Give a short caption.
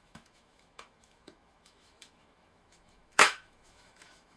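Scattered sharp plastic clicks and taps as a Samsung Galaxy Tab S is handled and its book cover's snap buttons are pressed into the back of the tablet.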